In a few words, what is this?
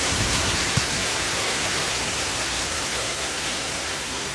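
waterfall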